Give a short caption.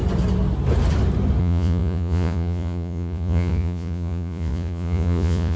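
Irisbus Agora Line city bus with a Voith automatic gearbox, heard from inside the passenger cabin while under way: the engine and drivetrain run with a steady low rumble.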